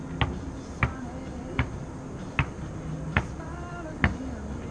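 A basketball being dribbled on a plastic sport-court floor laid over concrete: seven sharp bounces, a little under a second apart.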